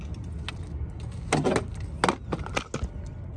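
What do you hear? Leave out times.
A pier net's metal frame and mesh knocking and rattling on a wooden pier deck as a black drum is hauled in and handled. The knocks come in a few sharp clusters.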